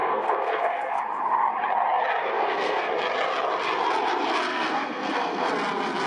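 Eurofighter Typhoon's twin EJ200 turbofans passing at full power, the jet noise falling in pitch as it goes by, then a harsh crackle from about two and a half seconds in as it climbs away.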